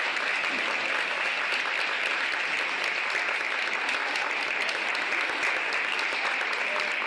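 Audience applauding, a loud, steady clatter of many hands clapping.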